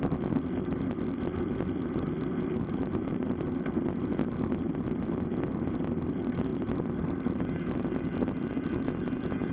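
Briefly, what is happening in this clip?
Steady wind rush on the microphone and tyre noise from road bicycles riding at a constant pace, with no letup.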